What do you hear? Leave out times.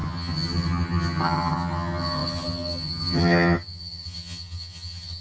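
Lions growling and snarling as they attack an African buffalo herd, mixed with buffalo calls.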